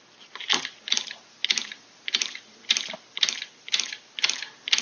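Homemade solenoid engine, built around a solenoid salvaged from an old printer, running slowly. It gives a sharp little clicking clatter about twice a second, one for each pull-in stroke of the solenoid as it drives the flywheel.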